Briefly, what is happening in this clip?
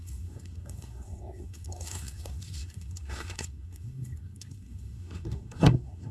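Wire-mesh crab trap rattling and clattering against a wooden boat as it is baited with fish and thrown overboard.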